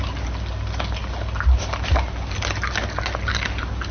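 A dog chewing and biting food, with faint irregular crunches and small clicks, and a soft low thump a little before halfway through.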